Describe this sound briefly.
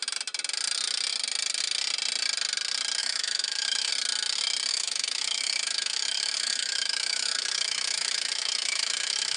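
Hand-cranked self-locking winch being wound steadily, giving a rapid, even clicking as it draws its strap in and lifts the camper trailer's lid.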